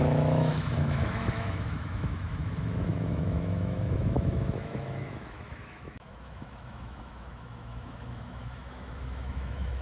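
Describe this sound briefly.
Classic car engines running on the road.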